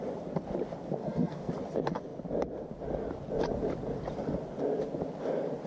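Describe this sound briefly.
Footsteps on a rocky trail covered in dry leaves, with rustling and handling noise on the microphone and a few sharp clicks.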